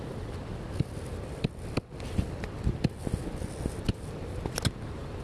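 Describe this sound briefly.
Pencil drawing on a sketchbook page.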